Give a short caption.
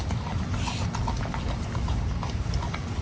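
XL pit bull chewing raw chicken: irregular crunches and clicks from its jaws on the meat and bone, over a steady low rumble.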